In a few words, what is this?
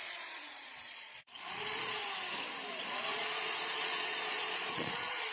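electric drill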